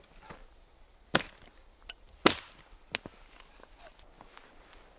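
Small hatchet chopping kindling: a few sharp, irregular chops of steel into wood, two of them much louder than the rest.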